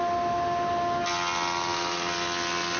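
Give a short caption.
Rockwell/Delta 24-inch planer, Model 22-503, running with a steady hum.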